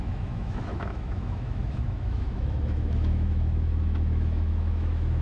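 Honda outboard motor running at low speed, driving a small boat; its steady low hum grows a little stronger about two and a half seconds in.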